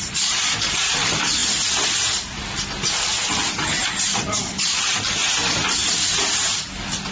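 Youngsun automated packing machine running: a steady hiss over low mechanical running noise, with louder hissing surges about every two seconds.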